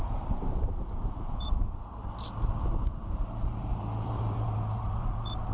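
Loud, uneven low rumble of outdoor noise, with a steady low hum joining from about three and a half seconds in.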